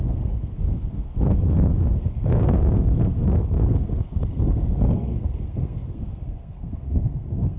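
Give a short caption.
Gusty wind buffeting the microphone, a loud, uneven low rumble.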